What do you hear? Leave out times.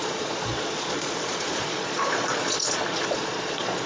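Cut potato pieces deep-frying in hot oil in a small pot.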